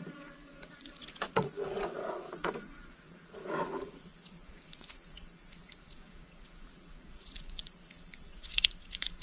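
Steady high-pitched drone of insects, with a few short clicks and knocks near the end.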